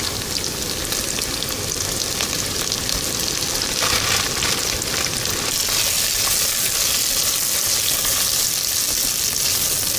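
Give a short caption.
Chopped tomatoes and other pieces sizzling and crackling in hot oil in an aluminium karahi, stirred with a silicone spatula.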